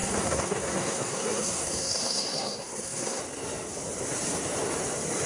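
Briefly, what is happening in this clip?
Amtrak passenger train passing at speed, led by a P42DC diesel locomotive and trailing double-deck Superliner cars.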